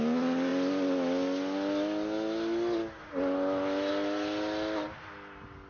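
Rally car engine at full throttle, its note rising as it accelerates, with a brief break for a gear change about halfway through. Shortly after, the engine sound drops off sharply and fades away.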